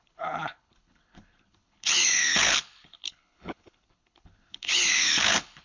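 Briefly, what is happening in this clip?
Ryobi P239 brushless impact driver driving screws into a wooden board in short bursts.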